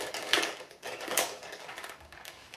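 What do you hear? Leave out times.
Hard plastic parts of a toy Nerf blaster clicking and clattering as attachments are fitted on and handled, in scattered bursts of clicks with a few louder knocks.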